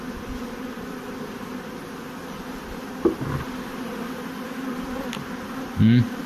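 Honeybees buzzing as a steady hum over an open hive with its frames exposed. A faint tap comes a little after halfway, and a brief voice sound comes near the end.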